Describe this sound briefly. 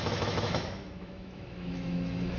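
Excavator-mounted hydraulic breaker hammering rapidly on the floor.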